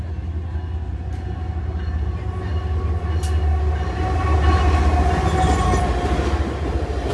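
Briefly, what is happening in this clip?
A BNSF diesel locomotive pulling a short track geometry train passes at speed, its engine and wheels on the rails making a steady deep rumble.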